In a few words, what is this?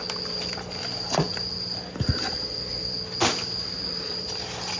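cricket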